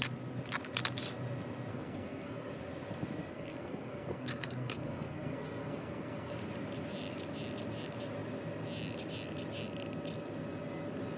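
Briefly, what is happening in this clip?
Light clicks and taps of cylindrical lithium-ion cells and a plastic cell holder being handled on a concrete surface.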